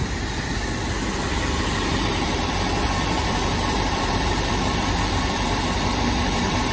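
2008 BMW X5 4.8i's V8 engine idling steadily with the air conditioning running.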